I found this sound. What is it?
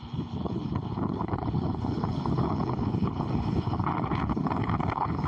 Sound effects > Vehicles
Sounds of a tram in wet, cool, and windy weather. Recorded using a mobile phone microphone, Motorola Moto G73. Recording location: Hervanta, Finland. Recorded for a project assignment in a sound processing course.